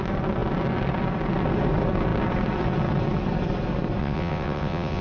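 Steady low rumble of a Soyuz-2.1a rocket's engines as it climbs away during ascent, swelling slightly two or three seconds in.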